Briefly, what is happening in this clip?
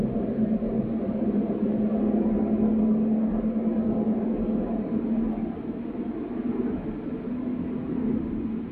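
Car engine and road noise heard from inside the cabin while driving.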